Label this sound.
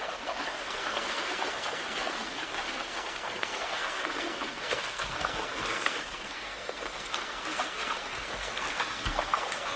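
water splashing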